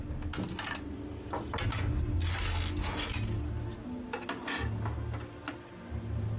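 Handling clatter of 2.5-inch SSDs and a plastic drive bracket on a wooden desk: a string of sharp clicks and taps, the loudest about one and a half seconds in, and a short sliding scrape a second later as the drives are laid down side by side.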